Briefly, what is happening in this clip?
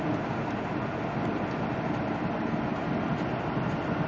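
Steady in-cab drone of a semi truck cruising at highway speed: the diesel engine's low hum mixed with tyre and wind noise.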